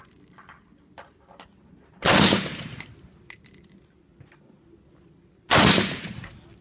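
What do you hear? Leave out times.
AR-15 semi-automatic rifle fired in slow, aimed single shots.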